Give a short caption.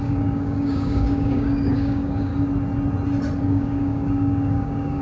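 Tram running along its track, heard from inside the cab: a steady low hum with a fainter higher tone over the rolling noise of wheels on rails.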